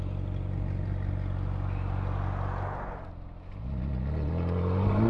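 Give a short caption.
Ferrari 458's 4.5-litre V8 through a Kline Innovation aftermarket exhaust.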